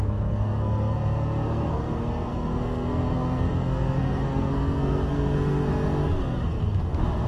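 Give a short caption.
Air-cooled flat-six of a classic Porsche 911 pulling hard on track, heard from inside the cabin.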